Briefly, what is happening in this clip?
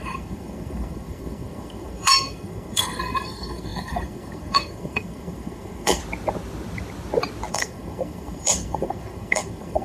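Spoon clinking against a ceramic cereal bowl, the louder strikes leaving a short ring, amid smaller clicks and chewing as cereal is eaten and drunk from the tipped bowl.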